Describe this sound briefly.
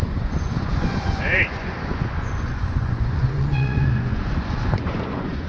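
Wind rushing over the microphone at riding speed, with road traffic driving past.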